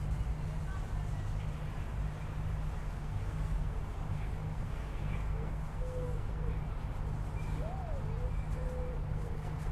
Soundscapes > Urban
AMBPark People, birds, and park work in the urban old cemetery, Malmö, Sweden
Recorded 09:51 18/07/25 In the old cemetery in the middle of Malmö. People walk on the gravel paths such as a family. There’s park work including a person cleaning a lawn mower. It then starts to get driven into the shed. Pigeons, seagulls, magpies and a far off crow sound. Traffic ambience from the streets are heard. At the end of the recording a branch falls on the tree above and lands right in front of the microphone. Zoom H5 recorder, track length cut otherwise unedited.
Ambience, City, Crow, Doves, Flying, Gravel, Graveyard, Magpie, Malm, Morning, Park, Path, People, Sweden, Urban